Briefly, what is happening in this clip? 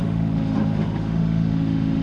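Komatsu mini excavator's diesel engine running steadily under hydraulic load, its pitch shifting a couple of times as the boom and bucket work. A few short knocks and scrapes from the bucket digging into soil and rubble.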